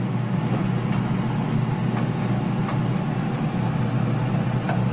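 Steady mechanical drone with hiss over it and a few light clicks scattered through.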